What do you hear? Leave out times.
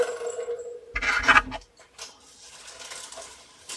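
Brown paper rustling and crinkling as kittens play on it.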